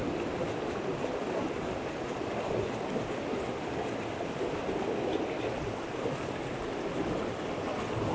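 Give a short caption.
Steady rush of a river's flowing water, an even noise with no break.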